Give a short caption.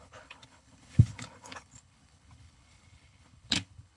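Brittany bitch in labour, breathing and panting irregularly.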